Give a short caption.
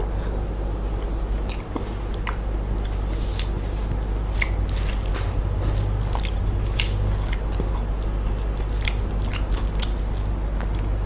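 Close-miked eating by hand: rice and dal being mixed with the fingers and chewed, with irregular wet mouth clicks and smacks over a steady low hum.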